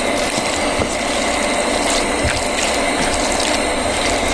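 Stir-fry of noodles, chicken and vegetables sizzling in a frying pan as it is stirred and tossed with a spatula: a steady hiss with scattered crackles and scrapes.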